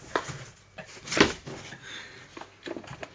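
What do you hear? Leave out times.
Broom bristles scuffing and knocking across carpet amid small scampering scuffles.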